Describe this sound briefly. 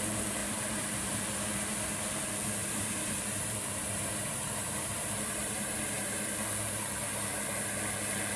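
High-pressure washer spraying water onto brickwork: a steady hiss of the jet over the even hum of the machine's pump motor.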